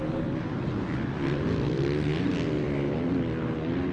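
Motocross bike engines on the track, revving up and down in pitch as the riders work the throttle, with more than one engine heard at once.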